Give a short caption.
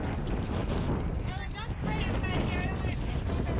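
Strong wind buffeting the camera's microphone: a loud, steady, rumbling roar.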